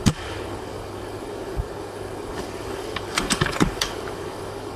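A single sharp shot from an SRS A2 Silverback spring-powered bolt-action airsoft sniper rifle about a quarter of a second in. A quick run of four or five clicks follows about three and a half seconds in, typical of the bolt being worked for the next shot. Steady wind noise runs underneath.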